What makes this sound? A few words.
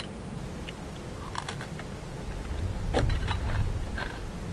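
cutlery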